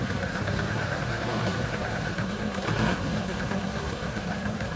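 Engine of a lifted UAZ off-roader idling steadily.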